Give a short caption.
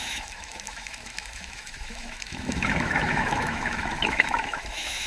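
Scuba diver breathing through a regulator.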